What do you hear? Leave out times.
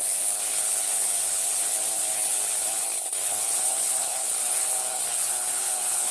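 Chainsaw cutting into a large log.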